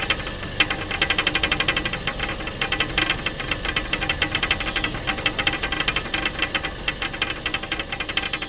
storkow: am kanal - the city, the country & me: vibrating electrical pillar box nearby the lock of storkow
vibrating electrical pillar box, two boys throwing stones on the ice of the frozen canal
the city, the country & me: february 26, 2011